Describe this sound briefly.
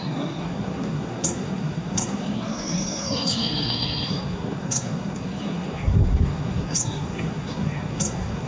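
Birds chirping and calling.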